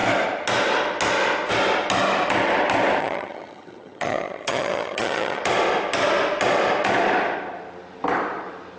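Mallet striking a bench chisel about twice a second, chopping the shoulder of a pine tenon down to a knife line. Each strike rings briefly. There is a short pause a little before halfway, and the strikes stop about a second and a half before the end.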